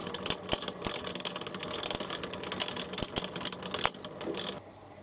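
Washing-machine drain pump's small two-pole permanent-magnet motor running dry with its pump housing off: a steady hum under a fast, dense rattle, noisy because it normally runs in water. About five seconds in the rattle stops, leaving only a faint hum.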